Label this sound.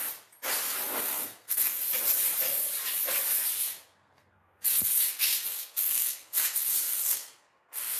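compressed air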